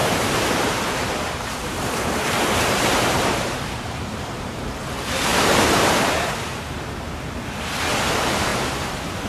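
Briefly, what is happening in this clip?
Lake waves washing in.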